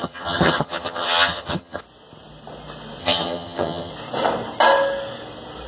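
Kitchen handling noises: a quick run of knocks and clicks as the phone is handled, then a few separate knocks and clinks of a frying pan and utensil on a gas stove, one clink ringing briefly about five seconds in.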